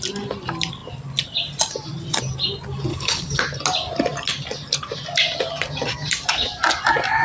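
Chickens clucking faintly, with a rooster crowing near the end, over scattered sharp clicks.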